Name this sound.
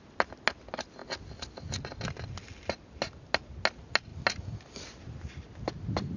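axe chopping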